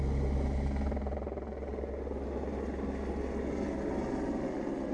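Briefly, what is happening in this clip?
A helicopter flying past, its rotor and engine making a steady, loud noise with a heavy low rumble.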